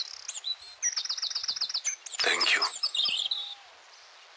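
Birds chirping, with a quick run of high repeated notes about half a second in and more chirps after it; the chirping stops about three and a half seconds in, leaving a faint hiss.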